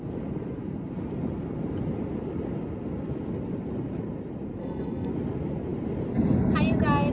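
Steady low rumble of a car's road and engine noise heard inside the cabin while driving. A voice starts near the end.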